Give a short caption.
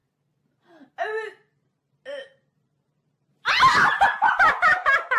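A person laughing in quick rhythmic bursts.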